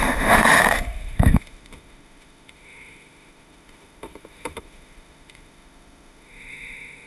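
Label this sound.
kayak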